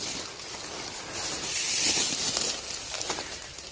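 Dry dead stems and bramble leaves rustling and crackling as someone pushes through dense undergrowth, swelling and fading irregularly.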